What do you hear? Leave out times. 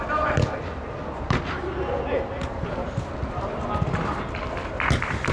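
Football being kicked.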